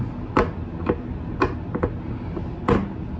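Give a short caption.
Metal screwdriver clicking and tapping against a plastic toy Morpher while its screws are being undone: about six scattered sharp clicks.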